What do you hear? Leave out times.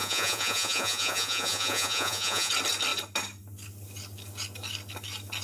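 Long-handled metal spoon scraping fast around a metal frying pan as chili and curry powder are stirred into a curry paste.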